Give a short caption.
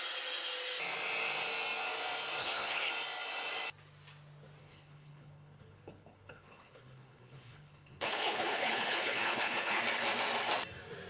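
A power tool runs under load on stainless steel bar stock in two bursts.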